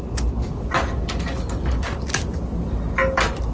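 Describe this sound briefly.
Pruning shears snipping through the stems of a potted marguerite.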